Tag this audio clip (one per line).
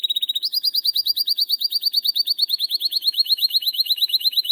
bird
cage
canary
field-recording
metal
singing-bird
tweet